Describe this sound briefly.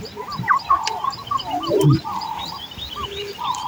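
Young lion cubs mewing in many short, repeated calls, contact calls to their mother and hidden siblings.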